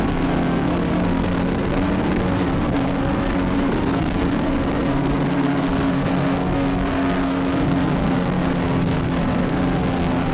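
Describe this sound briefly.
XK250 quadcopter's motors and propellers humming steadily and loudly, picked up by the drone's own onboard camera microphone.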